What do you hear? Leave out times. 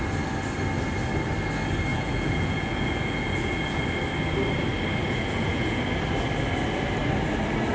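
Metro train pulling out of an underground station, its motor whine rising in pitch as it speeds up over a running rumble.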